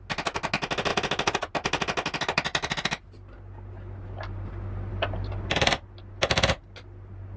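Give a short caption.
Hand-tool work at an Argo 6x6 wheel hub while a plastic track is fitted.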